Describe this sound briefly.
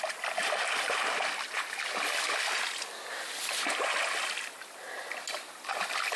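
Hooked salmon thrashing and splashing at the water's surface close to the bank while being played to the net, in irregular bursts.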